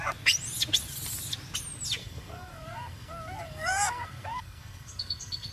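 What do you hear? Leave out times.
Short, wavering, high-pitched animal calls in several quick runs.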